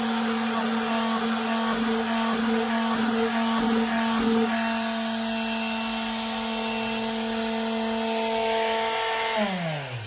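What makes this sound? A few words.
orbital sander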